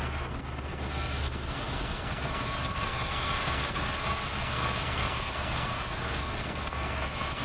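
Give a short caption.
Small SAME tractor's two-cylinder diesel engine running steadily as the tractor drives along, heard loud and close from on board.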